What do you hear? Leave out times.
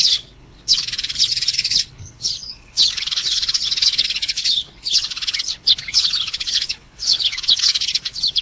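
House sparrows chirping.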